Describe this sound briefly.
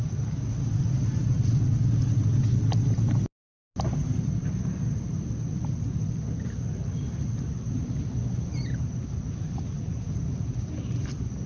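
Steady, high-pitched drone of insects holding one unchanging tone, over a low rumble.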